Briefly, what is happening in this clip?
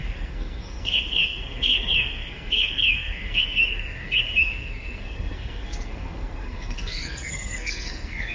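Songbirds singing in a forest.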